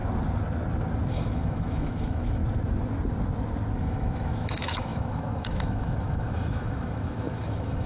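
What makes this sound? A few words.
road traffic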